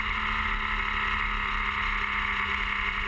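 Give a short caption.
BMW R 1200 GS flat-twin boxer engine running under way on a motorcycle ride, heard from the handlebars with steady wind and road noise. The engine pitch rises and falls a few times through the bends.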